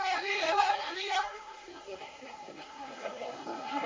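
Voices: a loud, high voice with a wavering pitch for about the first second and a half, then quieter chatter of several people, with no drumming.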